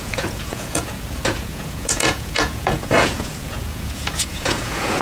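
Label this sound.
clicks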